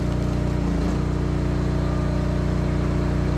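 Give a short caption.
Small gas engine of a Wolfe Ridge 28-ton high-output log splitter running steadily, its note shifting a few times.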